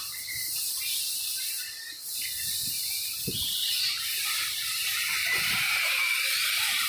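Electric 1/8-scale RC buggies racing: the high-pitched whines of their electric motors and drivetrains rise and fall over a steady hiss of tyres on the track, growing loudest near the end as the cars pass close.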